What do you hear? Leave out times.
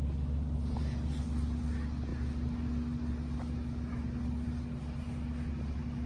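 A steady low mechanical rumble with a constant hum, like an engine or machinery running.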